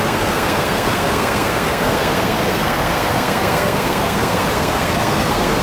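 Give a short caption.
Water of the Oirase mountain stream rushing steadily, an even unbroken hiss.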